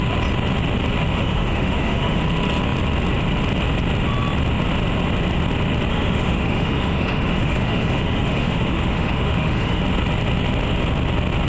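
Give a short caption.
Cabin noise inside an Orion V CNG transit bus, with its Detroit Diesel Series 50G natural-gas engine running.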